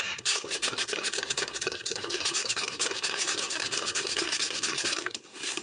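A potato being julienned on a Bruno (Kitchen Master) plastic salad cutter, pushed quickly up and down over the blades in a scraper hand guard: a fast, even rasping scrape of strokes, easing off briefly near the end.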